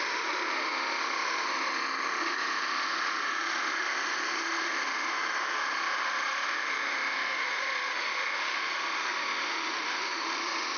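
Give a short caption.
Paint spray gun hissing in several short bursts.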